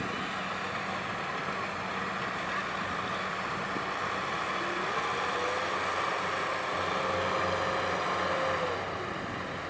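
Steady running of a Kubota DC70 rice combine harvester's diesel engine, with a Kubota M6040SU tractor running close by. A thin whine rises a little past halfway, holds, then falls away.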